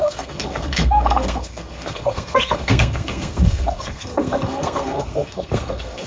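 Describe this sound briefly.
Chickens clucking as they come out of the coop, with small clicks and scuffs of feet on the wooden ramp.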